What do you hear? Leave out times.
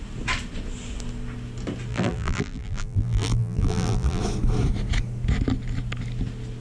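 Handheld action camera being moved and handled: rubbing and sharp knocks on the camera and its microphone, over a steady low hum.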